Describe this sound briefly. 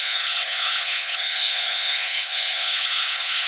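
Vertical milling machine cutting a steel flat bar.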